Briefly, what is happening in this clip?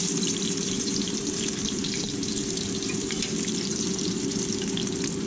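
Cornmeal-coated shark pieces shallow-frying in hot oil in a stainless steel skillet, sizzling steadily with scattered sharp pops and crackles. A steady hum runs underneath.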